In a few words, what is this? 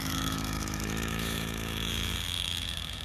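dirt bike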